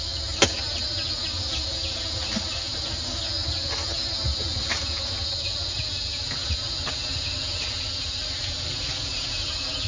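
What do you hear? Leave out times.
A steady high drone of jungle insects.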